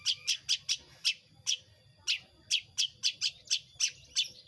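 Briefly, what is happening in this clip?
Young long-tailed shrike (cendet), about five months old, giving fast runs of short, harsh chattering notes (ngriwik) in its natural, untutored voice while it is still learning to sing.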